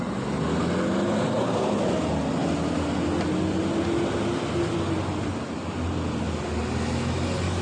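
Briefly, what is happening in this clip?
A motor vehicle's engine nearby on the road.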